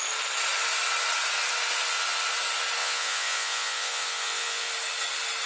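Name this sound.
circular saw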